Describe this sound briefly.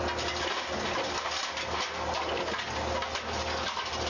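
John Deere 790D LC excavator's diesel engine running steadily under hydraulic load, heard from inside the cab.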